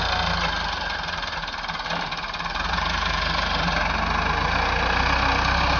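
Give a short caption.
Massey Ferguson 385 tractor's diesel engine running steadily as it drags a rear back blade through the soil.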